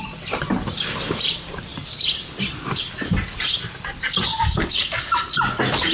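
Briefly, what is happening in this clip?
Many short, high-pitched chirps from animals, falling in pitch and repeated throughout.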